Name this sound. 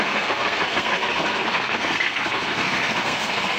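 passenger train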